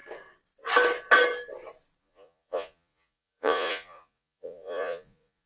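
Wooden spoon stirring and scraping a thick mix of gram flour, ghee and oil against a metal pot, in about six short strokes spaced roughly a second apart, working the batter smooth and free of lumps.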